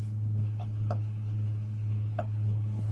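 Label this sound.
hot air gun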